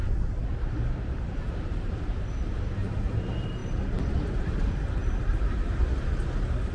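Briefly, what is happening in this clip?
Street ambience of steady traffic, cars driving past on a cobbled street, with indistinct voices of passers-by.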